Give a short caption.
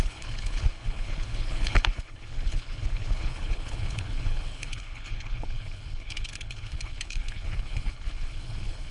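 YT Capra 27.5 mountain bike descending a dirt and gravel trail at speed: heavy wind rumble on the microphone, tyres crunching and frequent knocks and rattles of the bike over bumps.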